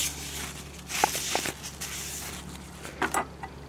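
Paper towel wiping out the inside of an empty metal pellet tin, a soft rubbing and scrubbing with a few light clicks and taps of the tin, to clear out leftover flecks of lead.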